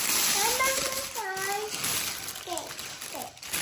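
Shiny metallic cellophane gift wrap crinkling and rustling as hands pull it open. A small child's voice calls out a few short wordless sounds over it.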